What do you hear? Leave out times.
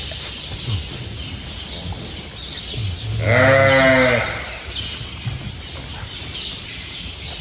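Ewes bleating.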